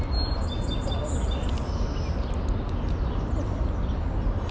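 Steady low outdoor rumble with a few short bird chirps near the start, and scattered faint clicks from handling a hooked largemouth bass.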